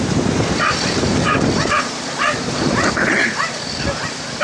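Basenji giving short, high yips and whines while restrained at the start line, eager to chase the lure, with a louder cry about three seconds in.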